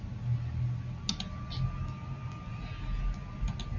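Computer mouse button clicked twice, about two and a half seconds apart. Each click is a quick press-and-release pair, over a faint low room hum.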